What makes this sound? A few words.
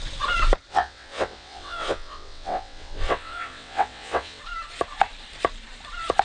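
poultry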